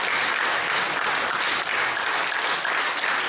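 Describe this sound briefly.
Audience applauding steadily, a dense, even clapping that holds at one level.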